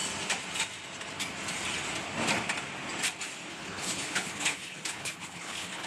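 Paper tube rolling machine running: a steady mechanical clatter with sharp clacks about once a second.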